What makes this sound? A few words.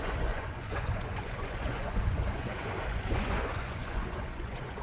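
water waves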